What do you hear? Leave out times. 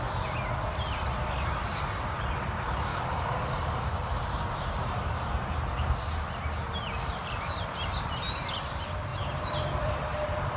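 Songbirds chirping and singing over and over, over a steady low rumble of outdoor background noise.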